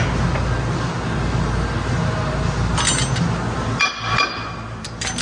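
Metal-on-metal clinks and knocks from a tool and the wheel hub being worked onto a forklift's brake drum and axle: a few light clinks, then two sharp knocks close together about three and a half seconds in. A steady low hum runs underneath.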